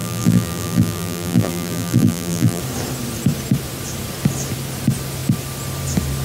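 Fingertip taps on an iPad's glass touchscreen: short, dull, irregular thumps, one or two a second, over a low steady hum.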